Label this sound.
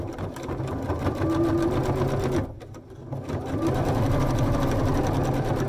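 sewing machine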